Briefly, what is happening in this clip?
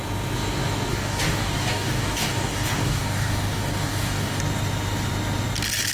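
Workshop machinery running with a steady low hum, overlaid by intermittent scrapes and clicks as shredded rubber and plastic shoe granules are scooped from a sack into a plastic tub.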